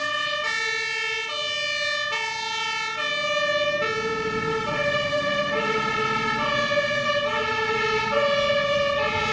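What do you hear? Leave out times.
German fire engine two-tone siren (Martinhorn) alternating steadily between a low and a high note.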